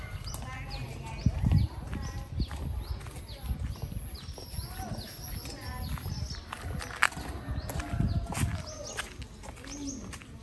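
Footsteps on a concrete path, with birds chirping in short falling calls and a knock about a second in.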